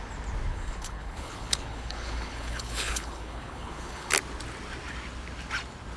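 Rod and baitcasting reel being handled during a cast and retrieve, giving a few short sharp clicks over a steady low rumble.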